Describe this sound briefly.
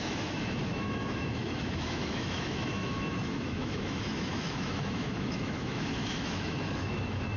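Double-stacked container cars of a long intermodal freight train rolling past close by: a loud, steady rumble of steel wheels on rail.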